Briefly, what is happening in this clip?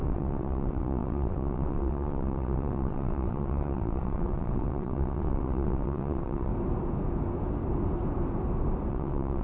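Steady low rumble of a car's tyres and engine heard from inside the cabin while driving along at an even speed, picked up by a dashcam microphone.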